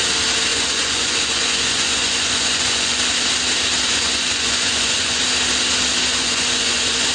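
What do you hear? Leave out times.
Large water-cooled diamond circular saw blade cutting through a granite block. It makes a loud, steady grinding noise, strongest in the high range, over a constant motor hum.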